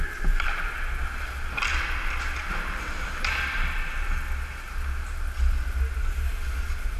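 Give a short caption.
Ice hockey skates gliding and scraping on rink ice, with a steady low wind rumble on a helmet-mounted microphone.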